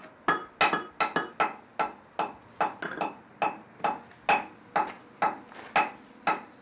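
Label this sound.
pneumatic tool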